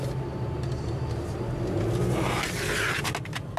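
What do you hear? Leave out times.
Inside a moving car at low speed: steady engine and road noise.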